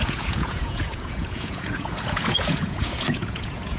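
Water sloshing against the hull of a small boat moving on a river, with wind rumbling on the microphone and two soft knocks, the second about a second after the first.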